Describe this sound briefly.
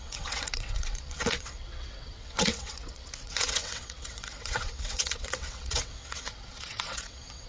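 A hatchet blade striking dry firewood poles, with a few sharp knocks, and the wood cracking and splintering as it is split lengthwise and pried apart.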